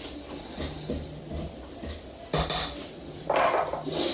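Two spatulas scraping cake batter of creamed butter, sugar and eggs down the sides of a stand mixer's stainless steel bowl, with light clicks, then a few sharp knocks on the bowl past the halfway point.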